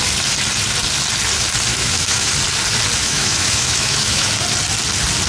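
Chunks of hake frying in oil in a nonstick wok: a steady sizzle as the fish browns.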